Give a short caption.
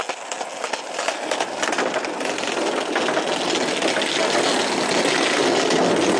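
Skateboard wheels rolling over pavement, a continuous rolling rumble broken by sharp clicks as the wheels cross seams.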